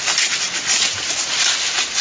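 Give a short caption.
Leaves and branches rustling and crackling in irregular bursts as a person pushes through dense undergrowth and climbs a tree trunk.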